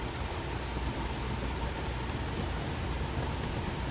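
Steady low hiss of room tone, with faint scratching of a pencil making small strokes on paper.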